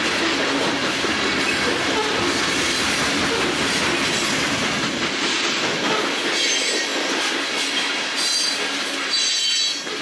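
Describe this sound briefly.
Covered hopper cars of a freight train rolling past: a steady rumble of steel wheels on rail, with brief high-pitched wheel squeals several times.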